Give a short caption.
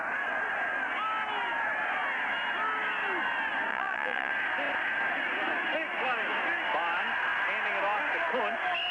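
Stadium crowd noise: a dense mass of many voices shouting and cheering without a break, heard through a muffled, band-limited old TV recording.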